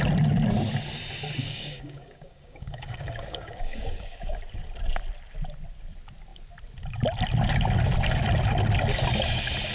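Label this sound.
scuba bubbles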